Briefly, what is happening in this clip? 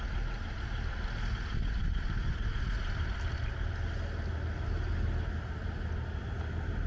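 JR KiHa 110-series diesel railcar pulling slowly into a station and coming to a stop, its engine and running gear giving a steady low rumble.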